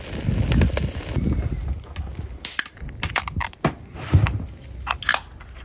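An aluminium beer can is cracked open by its pull-tab with a short hiss about two and a half seconds in, followed by several sharp metallic clicks and another short hiss about five seconds in. A grill sizzles faintly in the first moments.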